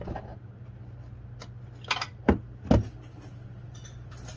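Metal clinks and clicks of a 12 mm wrench working the lower bolt of a serpentine belt tensioner, as the bolt is snugged up. The loudest are two knocks about two and a half and three seconds in, heard over a steady low hum.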